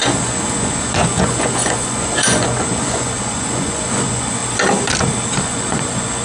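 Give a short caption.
Irregular metal clunks and knocks from handling the aluminium Hydro-Gear pump housing and setting it in a bench vise.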